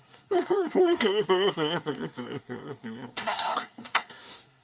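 A person laughing in a run of quick, pitched pulses for about three seconds, ending in a short breathy burst.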